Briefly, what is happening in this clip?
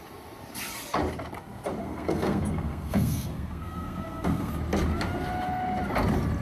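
Peterbilt garbage truck with a McNeilus front-loader body working: engine revving and hydraulics whining in gliding pitches as the forks lift and lower, with scattered clanks and hisses.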